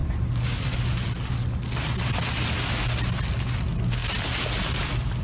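Plastic garbage bags rustling and crinkling as they are shoved and pulled about, in several long stretches, loudest about four seconds in.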